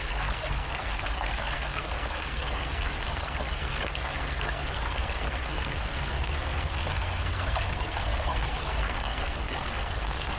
Saint-Aubin-lès-Elbeuf, France - Small river
A small river without name, near the city of Elbeuf.
19 September 2016, 11:45